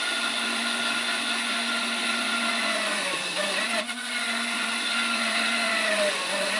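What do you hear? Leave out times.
12V centrifugal water pump motor running with a steady whine while filling the ballast tanks. Its pitch dips and recovers several times.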